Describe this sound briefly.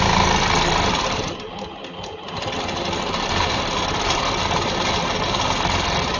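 Longarm quilting machine stitching pebbles, its needle running steadily.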